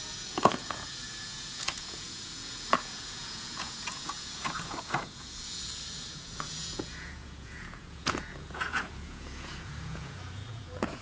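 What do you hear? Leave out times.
Clear plastic packaging and cardboard box being handled as headphones are pulled out.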